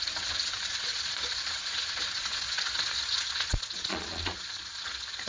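Oil sizzling in a nonstick frying pan as chopped ridge gourd goes in on top of frying prawns and onions: a steady hiss with a few light knocks, the sharpest just under three and a half seconds in.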